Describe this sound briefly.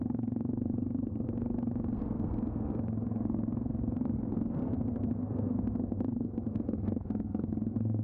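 Single-cylinder four-stroke engine of a 2019 M2R RF140 pit bike running under way at a fairly steady pitch, with many small knocks and rattles.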